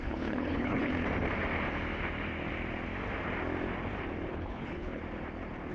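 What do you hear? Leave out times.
Dirt bike engine heard from the rider's helmet, revving up and dropping back again and again as the bike is ridden along a rough trail.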